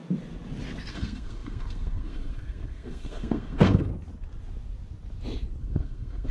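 Someone climbing out of a pickup's cab: shuffling and handling noise over a low rumble, with one loud knock about three and a half seconds in as the door is shut.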